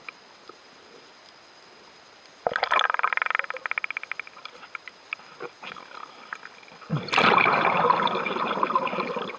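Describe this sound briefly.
Scuba diver breathing on a regulator, heard underwater from a mask-mounted camera.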